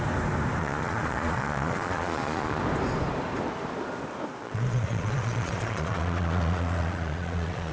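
V8 car engines running as cars cruise slowly past, a two-tone 1955 Chevrolet and a modern Dodge Challenger among them, with road and tyre noise swelling as they go by. About four and a half seconds in, the sound breaks off suddenly and gives way to a steadier, deeper engine note.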